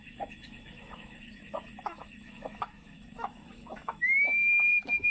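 Chickens making short, soft sounds in a coop over a faint steady high hum. About four seconds in, a loud, shrill whistle-like tone starts, rises briefly in pitch and then holds steady.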